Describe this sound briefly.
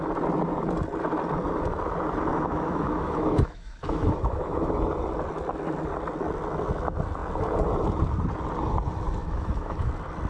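Mountain bike rolling fast over a dirt singletrack: wind buffeting the camera microphone over the tyres' rumble and scrape on the dirt.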